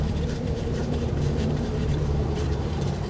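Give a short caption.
Steady low hum under a Audi S3's Haldex coupling.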